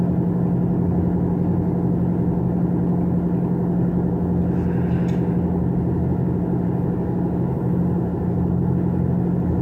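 Toaster oven running with a steady low hum, with a faint click about halfway through.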